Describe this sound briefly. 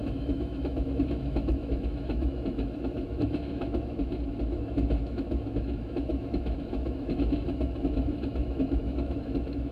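Railroad speeder (track motorcar) running steadily along the rails: its small engine and a low rumble of wheels on track, with faint short clicks throughout.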